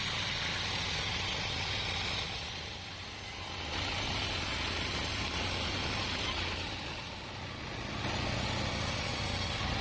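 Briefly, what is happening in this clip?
Diesel-driven band sawmill cutting Wadang wood: the blade hisses through the timber over a steady engine drone, the cutting noise swelling and easing in several passes.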